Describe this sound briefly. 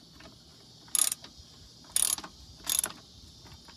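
Hand ratchet clicking in short, irregular runs as it backs out a 10 mm bolt holding the car's underbody service cover.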